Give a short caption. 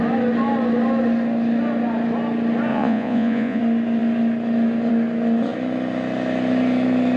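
A Ford Super Duty pickup's engine is at full throttle under load as it drags a truck-pulling sled; the sound cuts off abruptly.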